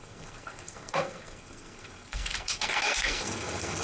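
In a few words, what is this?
running water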